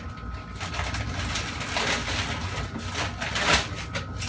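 Plastic wrapping rustling and crinkling in irregular bursts as a bottle is unwrapped from its packaging, loudest about two and three and a half seconds in.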